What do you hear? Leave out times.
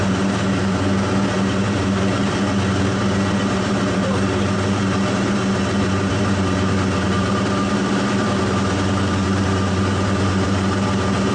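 Steady drone of a light aircraft's piston engine and propeller heard inside the cabin, a constant low hum with no change in pitch.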